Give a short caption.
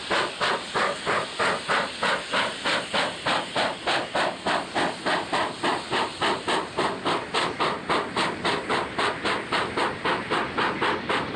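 South African Railways steam locomotive accelerating.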